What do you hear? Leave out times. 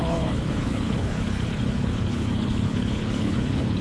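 Motorcycle engine running steadily under way in town traffic, heard from the rider's seat together with road and wind noise.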